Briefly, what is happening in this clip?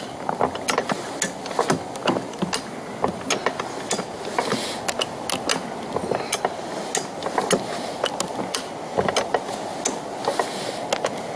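Sharp metallic clicks and clacks of a high-lift farm jack ratcheting up and a bottle jack being pumped as they lift the chained end of a log, with the chain clinking.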